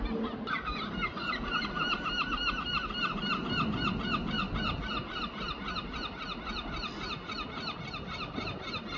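Herring gulls calling to each other in a fast, unbroken run of short, repeated squealing notes. The calling breaks off for about a second near the start, then resumes.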